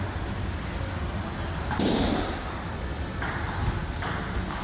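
A single loud, sharp ball strike about one and a half seconds in that rings briefly and fades, followed by a few fainter knocks near the end, over steady low room noise.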